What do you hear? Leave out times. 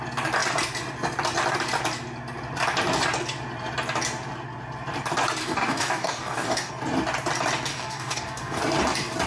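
Ice cubes clattering into a cup in a run of irregular clinks and rattles, over a steady low hum.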